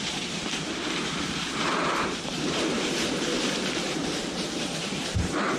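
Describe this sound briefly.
Dry leaf litter rustling and crunching underfoot.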